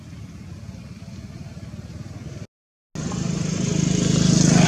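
A steady low engine hum, cut by a brief dropout, then a motor vehicle engine drawing near and passing, growing louder to a peak near the end.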